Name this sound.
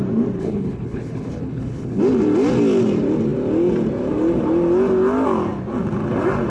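race car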